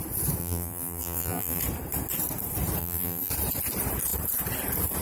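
Irregular light rustling and crackling of dry leaves and grass underfoot as feet and paws move across the ground.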